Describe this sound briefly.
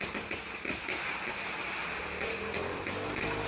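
Fireworks display fired over water: a rapid, irregular string of sharp cracks and bangs from fountains, comets and low-bursting shells, over a steady hiss.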